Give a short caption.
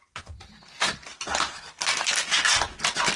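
Plastic crinkling and rustling in a run of short bursts as trading-card packs and cards are handled.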